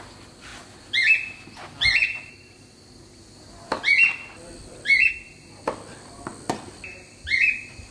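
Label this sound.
tennis ball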